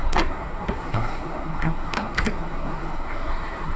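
Computer keyboard keys being typed, a few irregularly spaced keystroke clicks as a short name is entered.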